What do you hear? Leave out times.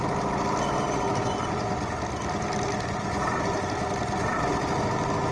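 Motorcycle engines running steadily.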